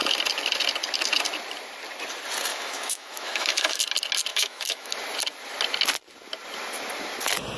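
Ratchet and socket running in a brake caliper bracket bolt, making irregular clusters of sharp metal clicks and clinks, loudest about three and a half to four and a half seconds in. The sound cuts out briefly about six seconds in.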